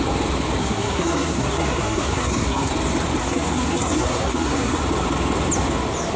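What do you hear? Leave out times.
Diesel-electric locomotive hauling a passenger train, its engine running steadily as the train approaches slowly.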